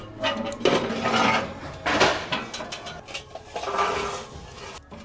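Steel barrel charcoal grill lid being lifted open, then lit charcoal dumped from a chimney starter onto the grate: several bursts of metal clanking and coals clattering.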